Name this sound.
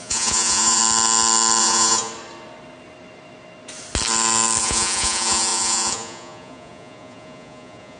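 welding arc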